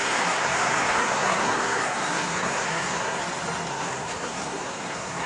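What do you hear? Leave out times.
Wheat milk poured into a hot nonstick pan greased with ghee, sizzling and bubbling.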